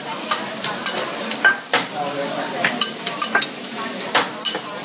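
Beef and mushrooms sizzling on a hot steel teppanyaki griddle, with metal spatulas clicking and scraping against the plate in quick, irregular taps, the sharpest about one and a half seconds in.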